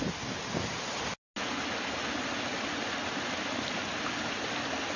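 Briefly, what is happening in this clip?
Water rushing steadily over the rock ledges of a small woodland stream cascade.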